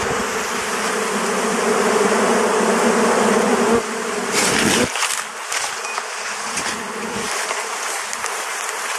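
Honeybees buzzing around open wooden beehives, a steady hum that drops away about halfway through to a fainter buzz, with a few clicks and a sharp click near the end.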